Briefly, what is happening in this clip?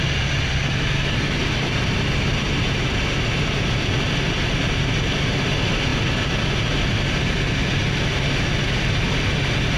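Helicopter in flight heard from inside the cabin: a steady drone of rotor and engine, a low even hum under a broad hiss.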